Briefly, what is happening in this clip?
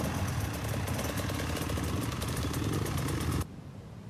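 Several dirt bike engines running close by at idle, with a dense, rapid crackle of firing.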